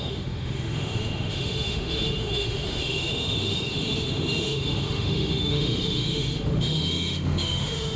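Many small commuter motorcycles riding past in a steady stream, their engines running together in a continuous rumble, with short horn toots several times.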